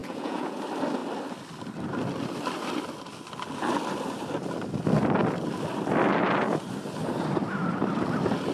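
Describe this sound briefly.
Wind rushing over the microphone and snow hissing and scraping under a snowboard as the rider slides down the slope, in surges that swell and ease.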